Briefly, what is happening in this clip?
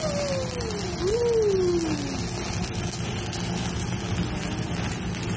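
Steady hum of the hibachi grill's exhaust hood with food sizzling on the flat-top griddle.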